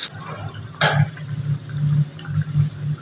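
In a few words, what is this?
deep frying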